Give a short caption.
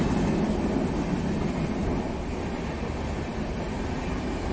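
Passenger train coaches rolling past on the track.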